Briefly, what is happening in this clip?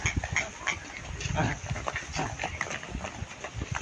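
Water buffalo herd walking on a dirt track: a scatter of soft hoof steps.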